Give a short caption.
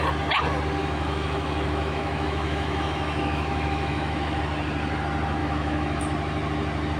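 A puppy's short, high barks.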